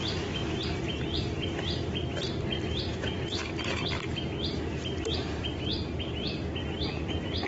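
A bird calling over and over with a short rising chirp, about two to three times a second, over a steady low background noise. A few sharp clicks of handling come through now and then.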